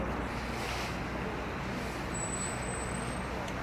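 Steady low rumble and hiss of outdoor harbour background noise, like engines or machinery running. A thin high tone sounds for about a second just past the middle.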